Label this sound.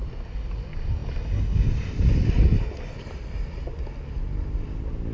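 skateboard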